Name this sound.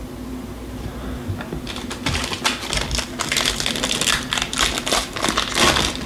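card pack wrapper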